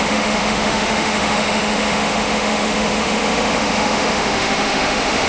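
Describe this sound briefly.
ELGi belt-driven reciprocating air compressor running, a loud steady mechanical drone with an even hum.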